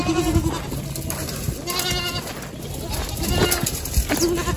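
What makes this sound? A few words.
goat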